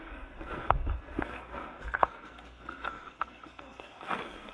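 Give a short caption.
Shallow, rocky creek running over stones, with the irregular knocks and splashes of footsteps on the wet stream bed.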